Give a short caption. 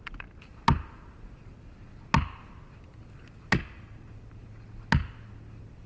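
A 4-pound Dayton-pattern felling axe chopping a notch into a birch trunk.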